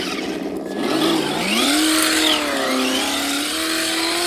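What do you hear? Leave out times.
Simulated V8 engine with turbo sound from an add-on sound speaker on a Traxxas Mustang 4Tec 2.0 RC car, revving up and down again and again as the car drives.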